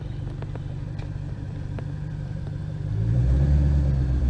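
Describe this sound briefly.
2010 Ford Mustang Shelby GT500's V8 running at a low, steady idle as the car pulls out.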